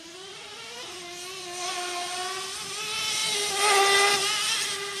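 Gas-powered RC truck's small two-stroke engine running at high revs, a buzzing whine that climbs in pitch in the first second and then holds steady. It grows louder to a peak about four seconds in, then fades.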